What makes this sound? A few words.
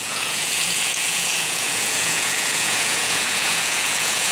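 frying ham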